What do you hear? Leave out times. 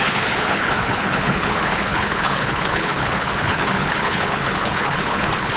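Heavy rain falling on a car's roof and windscreen, heard from inside the cabin as a steady hiss with scattered drop ticks, over the low hum of the car in slow traffic.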